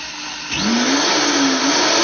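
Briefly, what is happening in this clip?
Vita-Mix blender motor running low.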